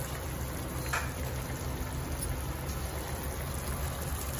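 An omelette sizzling faintly in a frying pan over a low flame, with a steady low hum under it. One short, sharp click about a second in.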